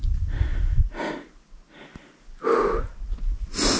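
A hiker breathing hard from the climb, three heavy breaths about a second and a half apart, with low wind rumble on the microphone.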